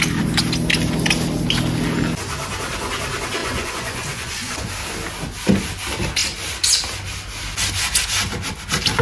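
Cleaning cloth rubbed by a rubber-gloved hand over kitchen tiles and cabinet surfaces, soft scratchy wiping with two light knocks about five and a half and nine seconds in. A low steady hum underneath stops a quarter of the way in.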